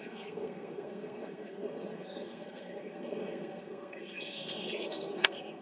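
Birds chirping over a steady background hum, then a single sharp crack near the end: a golf club striking the ball on a punch shot.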